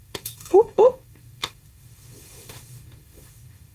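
A few sharp clicks of long acrylic fingernails against a plastic press-on nail tip, broken by two short vocal yelps about a second in as the tip nearly slips from her fingers.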